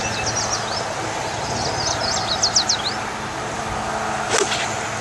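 Birds chirping over steady outdoor noise, then, near the end, a single sharp crack of a golf club striking the ball on a 125-yard approach shot.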